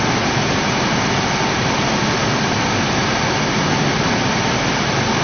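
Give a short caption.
Steady rushing hiss of the Airbus A320 flight deck on final approach: air rushing past the cockpit together with the ventilation system.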